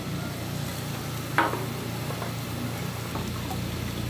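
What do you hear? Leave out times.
Thin egg sheets cooking in a rectangular metal tamagoyaki pan over a gas burner.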